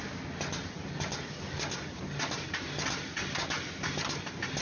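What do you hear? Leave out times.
Three-side-seal plastic bag-making machine running.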